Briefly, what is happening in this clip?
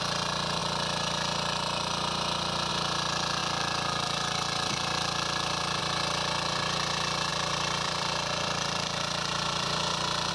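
Shrachi walk-behind power weeder's single-cylinder engine running steadily under load while its rotary tines till the soil between crop rows.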